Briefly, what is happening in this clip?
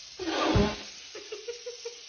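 Kitchen tap running into a sink.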